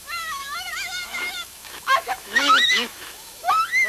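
A woman's high-pitched, wavering cries and moans from offscreen: a long warbling cry, then shorter moans, ending in a cry that rises and falls.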